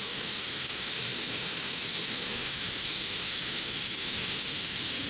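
Thick steaks sizzling in a hot pan: a steady frying hiss of meat searing in its juices.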